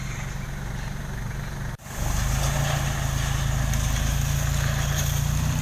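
Vehicle engine running steadily at low revs, a low drone, starting suddenly about two seconds in after a fainter low hum. It is the ute's engine as it takes up a tow strap on an engineless vehicle.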